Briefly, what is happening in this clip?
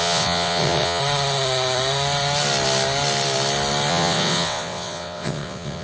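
Chainsaw running at full throttle, its pitch dipping and recovering as it cuts.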